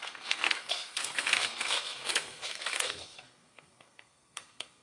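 A large rolled sheet of paper being unrolled and handled, crinkling and rustling for about three seconds, then a few faint clicks.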